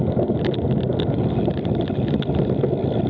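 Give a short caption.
Cyclocross bike ridden over rough ground: a steady rumble of tyres and wind on the microphone, with frequent rattling knocks from the bike throughout.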